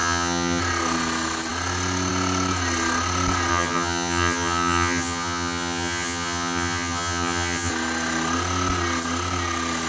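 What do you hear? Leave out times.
Home-built generator rig running: a small brushless DC motor spins a permanent-magnet alternator feeding microwave-oven transformers, giving a steady hum and whine that wavers slightly in pitch.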